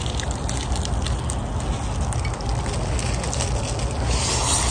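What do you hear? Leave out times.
Eating sounds: scattered soft clicks of utensils and squishy chewing over a steady low hum.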